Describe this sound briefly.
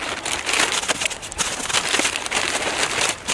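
Large plastic bag of potting soil crinkling and crackling as it is handled and tipped, with soil pouring into a cut-open plastic milk jug.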